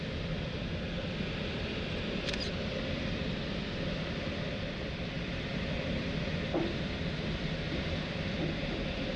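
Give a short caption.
Steady rush of airflow over an L-23 Blaník glider's canopy and fuselage in flight, heard inside the cockpit.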